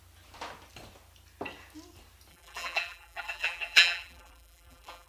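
China dishes clinking as a plate holding a soup bowl is handled and set down on a table: a few scattered clinks, then a cluster of ringing clatters, loudest about three and a half seconds in.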